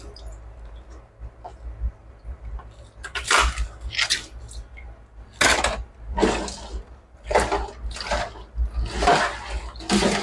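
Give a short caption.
Crabs being handled and scrubbed in a stainless steel sink by rubber-gloved hands: irregular clacks and knocks of shell against the metal.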